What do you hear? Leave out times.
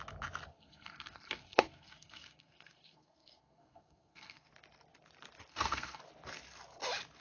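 Small plastic glitter shapes rattling and clicking as they are shaken out of a plastic bottle into a hand.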